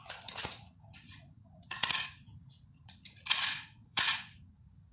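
Plastic Lego bricks and plates clattering as they are handled and set down on a wooden floor, in several short bursts.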